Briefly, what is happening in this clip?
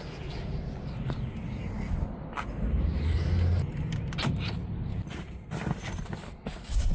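Handling noises inside a parked car: scattered clicks, knocks and rustling as clothes and gear are moved about.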